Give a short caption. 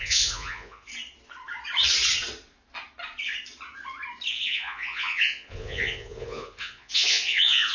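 Pet budgerigars chirping and warbling in quick runs of short, high calls, broken by a few brief pauses.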